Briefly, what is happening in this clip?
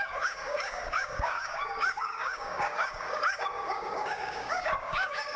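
Several dogs barking and yipping at once: a continuous chorus of short, overlapping barks with no pause.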